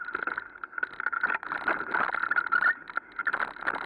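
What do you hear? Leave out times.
Mountain bike riding fast over a rough, rooty woodland trail, heard through a mounted camera: continuous clatter and rattling as the bike jolts over bumps, over a steady hum.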